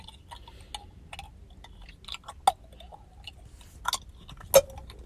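Scattered small clicks and smacks close to the microphone, over a low steady rumble of a car cabin. One sharper click comes about two and a half seconds in, and the loudest about four and a half seconds in.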